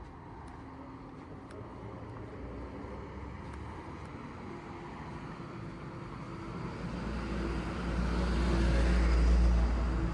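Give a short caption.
Cars passing along a street, their engine and tyre noise swelling and fading.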